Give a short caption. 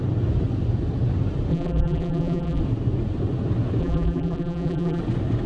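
Automatic car wash heard from inside the car's cabin.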